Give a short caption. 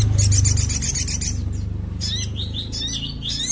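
Male sunbird (sogok ontong) calling: sharp, high-pitched chirps and fast trills in repeated bursts.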